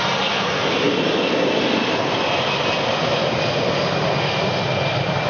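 Airbus A320-214(W) jet engines at takeoff thrust during the takeoff roll: a loud, steady jet rush with a high whine that eases slightly as the plane moves along the runway.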